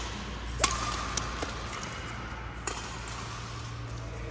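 Badminton racket strikes on a shuttlecock, sharp clicks with a loud one about a second in and another near three seconds, over the steady low hum of a large indoor hall. A brief squeak sounds alongside the loud hit.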